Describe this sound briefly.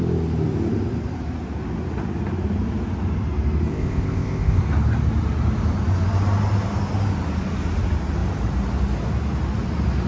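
Downtown city street traffic: cars and other vehicles driving past close by, a steady engine and tyre rumble.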